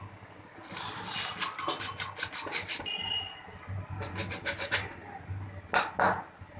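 Rim of a plastic lid scraping and crunching through a slice of white bread against a stone board as it is pressed and twisted round to cut a circle, in a run of short scratches. Three sharp taps follow near the end.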